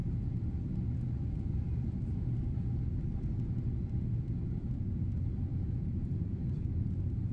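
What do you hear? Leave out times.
Steady low rumble of engine and airflow noise heard inside the cabin of a Boeing 777-300ER with GE90 engines, during descent, at a constant level with a faint steady hum above the rumble.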